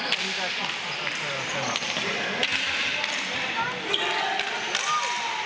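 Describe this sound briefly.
Ball hockey game play in an echoing indoor rink: sticks clacking and the ball knocking against sticks and boards again and again, with players shouting and calling to each other throughout.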